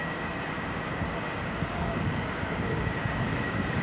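Fire truck engine running steadily, with a constant high-pitched whine on top.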